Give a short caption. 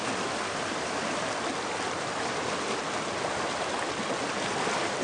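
Mountain stream rushing steadily over rapids.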